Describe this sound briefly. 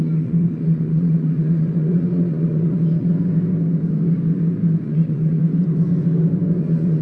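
Suspense drum roll: a low, steady rumble at one pitch, held unbroken.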